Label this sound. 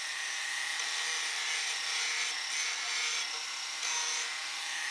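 angle grinder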